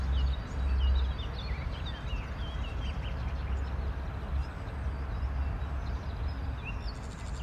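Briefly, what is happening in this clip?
Outdoor ambience of small birds chirping over a steady low rumble.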